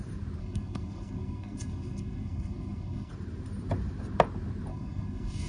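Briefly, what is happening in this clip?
Small plastic toy pieces being handled and set down in a toy dollhouse: a few light clicks and taps.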